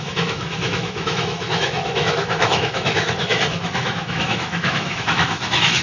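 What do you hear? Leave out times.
Steam locomotives 30.33 and 93.1420 double-heading a passenger train as it runs past, with a steady hiss of steam and a rapid clatter.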